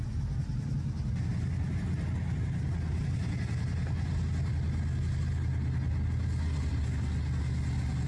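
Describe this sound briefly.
Loud, steady low rumble of classic car engines rolling past.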